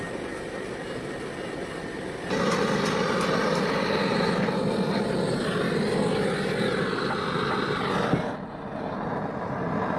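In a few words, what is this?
metal tapping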